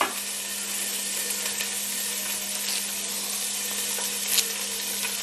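Garlic, green chillies, ginger and fennel seeds sizzling steadily in hot coconut oil in a pan, with a few faint ticks as curry leaves go in, over a steady low hum.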